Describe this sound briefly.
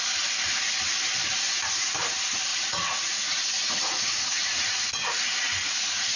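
Beef and sliced onions sizzling steadily in a non-stick frying pan over a high gas flame as they are stir-fried, with scattered sharp clicks of a metal spoon against the pan.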